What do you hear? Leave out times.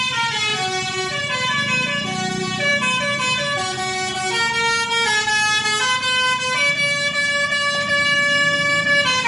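Basuri multi-tone telolet air horn on a Wijaya Trans bus playing a fast tune of quick rising and falling notes.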